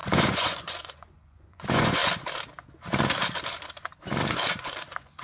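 Recoil starter rope of a Homelite two-stroke string trimmer pulled about five times, roughly once a second, each pull a rasping whir as the rope runs out and rewinds. The engine turns over against its high compression but does not fire.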